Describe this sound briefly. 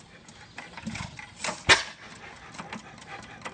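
6 hp Milwaukee Associated single-cylinder hit-and-miss engine running, a steady stream of clicks and ticks from its valve gear and ignitor.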